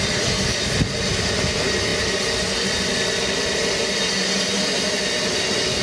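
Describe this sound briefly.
Narrow-gauge train of coaches and a steam tank locomotive rolling slowly past, its wheels squealing steadily against the rails.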